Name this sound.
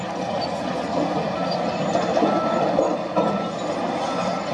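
reversing alarm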